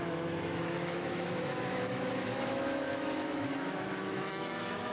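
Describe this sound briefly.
Several Radical SR4 sports-racers running hard, their high-revving engines overlapping and rising and falling in pitch as they accelerate and lift off through the corner.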